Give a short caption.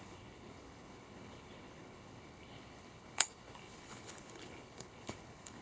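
Handling noises from gear being worked.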